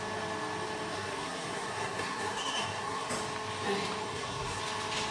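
SEC-E9 computer-controlled key cutting machine running, a steady hum of several fixed tones, with a few faint clicks and knocks about midway.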